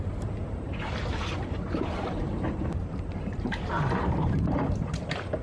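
Small single-cylinder engine of a wooden river boat running steadily at low speed, with a few short rustles and sharp knocks near the end.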